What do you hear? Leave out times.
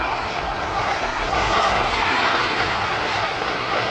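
Jet noise from a Boeing C-40C's twin CFM56-7 turbofans as it comes in to land, touches down and rolls out. A deep rumble early on gives way, after touchdown, to a louder rush with a steady whine, which is loudest during the landing roll.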